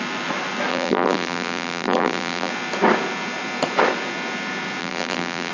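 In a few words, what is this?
hum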